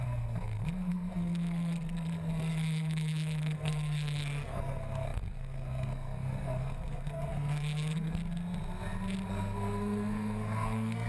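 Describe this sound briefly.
Sport motorcycle engine heard from the rider's own bike, running at road speed with wind rush over the microphone.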